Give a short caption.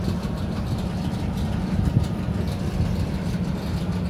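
A steady low engine hum, like an engine idling.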